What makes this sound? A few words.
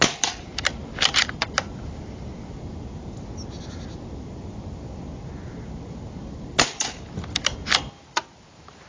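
rifle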